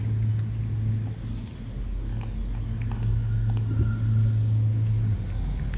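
A cat crunching dry kibble close to the microphone, a scatter of small crisp clicks, over a steady low hum that cuts off about five seconds in.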